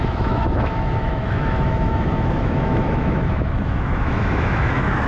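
Steady, loud rumble of wind and road noise while cycling beside a double-stack container freight train. A faint, steady high tone runs through the first few seconds.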